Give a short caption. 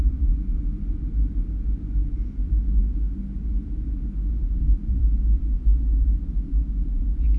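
Steady low road and engine rumble inside a car's cabin as it drives along a street.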